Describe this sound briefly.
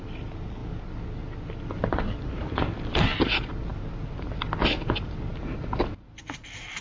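Hobby-knife blade cutting a servo slot in EPP foam, and the micro servo being pressed into the foam: irregular short scrapes and crunches, several in a row.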